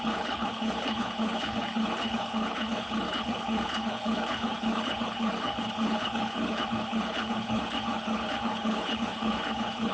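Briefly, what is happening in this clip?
High-pressure PCP air compressor running steadily with an even hum while it fills a 180cc airgun air cylinder, which stands at about 150 bar and rising.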